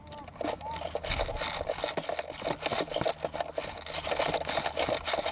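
Footsteps crunching on dry, hard dirt with gear and the carried rifle rattling: a dense, irregular run of short clicks and knocks over a steady low hum.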